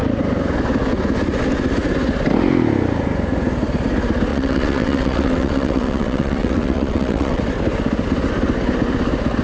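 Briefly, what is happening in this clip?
Yamaha YZ450FX four-stroke single-cylinder dirt bike engine running under load on trail, its pitch rising and falling with the throttle.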